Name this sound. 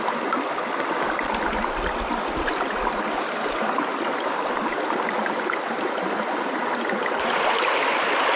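creek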